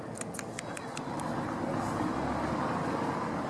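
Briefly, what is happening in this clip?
Steady city street traffic noise.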